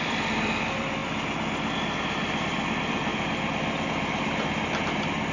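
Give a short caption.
Loaded log truck's diesel engine running as it pulls into the yard.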